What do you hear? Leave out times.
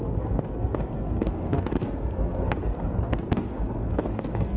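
Fireworks display: aerial shells bursting in a dense, continuous run of bangs and crackling.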